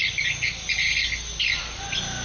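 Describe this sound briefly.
Insects chirping in a dense, fast, unbroken pulse, with birds calling over it now and then.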